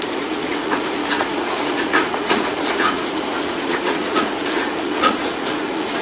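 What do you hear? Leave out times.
A black cat right up against the microphone making soft, irregular clicking and smacking noises, over a steady low hum.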